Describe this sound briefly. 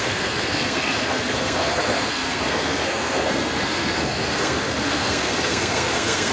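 Freight train of container-loaded cars passing close by: steel wheels rolling on the rails, loud and steady throughout.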